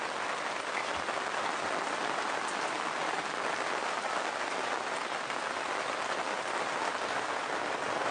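Steady rain falling, a loud, even hiss.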